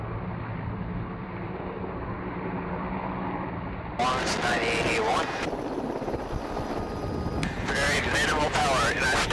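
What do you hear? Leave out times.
Mil Mi-17 helicopter's twin turboshaft engines and main rotor running at takeoff power as it lifts off and climbs, a steady hum under the noise, broken by cuts between camera positions.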